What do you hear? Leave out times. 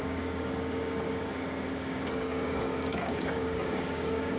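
John Deere compact utility tractor's diesel engine running steadily while its backhoe digs out and pries at a tree stump, with scattered sharp cracks and knocks of roots and wood breaking and the bucket striking the stump.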